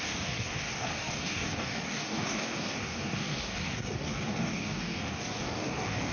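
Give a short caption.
Steady running noise of a Pakistan Railways passenger train's coach wheels on the track, heard from on board.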